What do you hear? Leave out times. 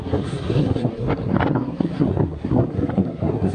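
Loud wind buffeting on the microphone over the rumble of a moving vehicle, rising and falling in gusts.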